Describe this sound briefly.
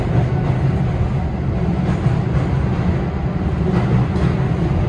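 Steady running noise inside a Keio 5000 series train car on the move: a low rumble of wheels and running gear.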